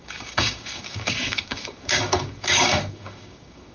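Paper and cardstock being handled and pressed into place on a scrapbook page: rustling and light clicks, with two sharper snaps a little past the middle.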